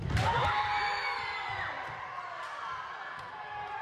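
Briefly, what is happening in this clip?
Indoor volleyball play in a large gym: the ball being struck and hitting the hardwood floor, with players and spectators calling out.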